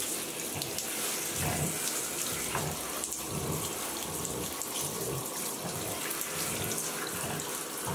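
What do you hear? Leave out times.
Handheld shower sprayer running steadily in a bathtub, water spraying over a wet dog being rinsed. The spray makes an even hiss with uneven splashing underneath.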